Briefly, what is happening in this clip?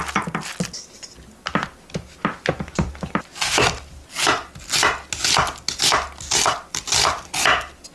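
Kitchen knife slicing green onion on a wooden cutting board.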